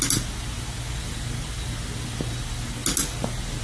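Computer mouse button clicked twice, once just after the start and again about three seconds in, each click a quick pair of sharp ticks, over a faint steady low hum.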